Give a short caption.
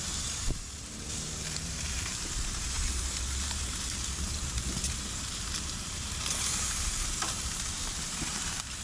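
Duck heads sizzling steadily on a gas barbecue grill. Metal tongs click against the grate now and then as pieces are turned and lifted.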